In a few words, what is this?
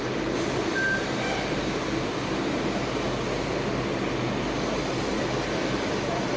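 background noise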